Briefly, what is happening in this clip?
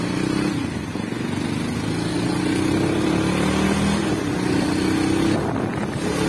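Small motorbike engine running under throttle as the bike pulls away and picks up speed, its note climbing gradually, over steady road and wind noise.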